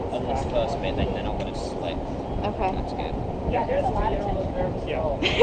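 Steady low rumble of wind on the camera microphone during a building rappel, with faint, indistinct voices from the people on the roof above; the voices rise briefly near the end.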